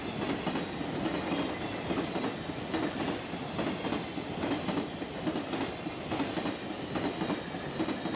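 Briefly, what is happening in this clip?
Long container freight trains passing at speed, the wagons' wheels beating out a rhythmic clickety-clack over the rail joints.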